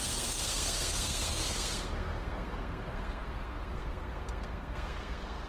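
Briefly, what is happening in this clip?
Pair of Class 68 diesel locomotives running away after passing, their low engine drone slowly fading.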